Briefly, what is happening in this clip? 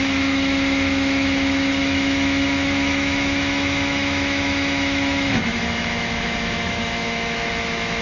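Onboard sound of a Radical SR1 race car's motorcycle-derived four-cylinder engine at high revs.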